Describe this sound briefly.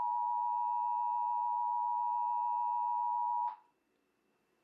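Emergency Alert System test broadcast over an FM radio.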